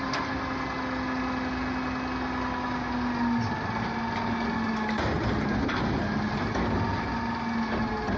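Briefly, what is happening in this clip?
Front-loader garbage truck rolling up and stopping.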